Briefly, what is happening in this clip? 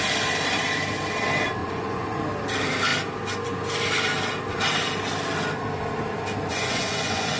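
Wood lathe running while a hand-held turning chisel cuts a spinning wooden spindle: a scraping hiss that swells and eases as the tool bites, over the machine's steady hum, with a few sharp clicks.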